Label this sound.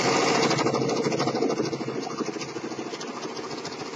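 serger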